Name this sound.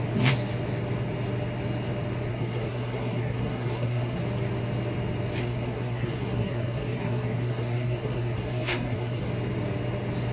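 hum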